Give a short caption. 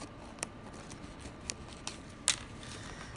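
Package opening by hand: sharp clicks and snips as the string ties holding the packaging are cut, with plastic and paper crinkling.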